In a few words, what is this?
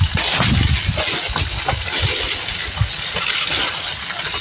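water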